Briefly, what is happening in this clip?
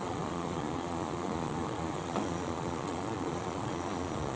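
Steady hiss of an electric fan running, with a faint steady hum under it.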